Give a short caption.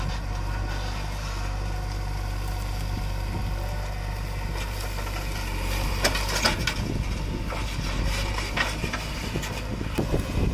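JCB 3DX backhoe loader's diesel engine running as it digs and loads soil into a tipper truck.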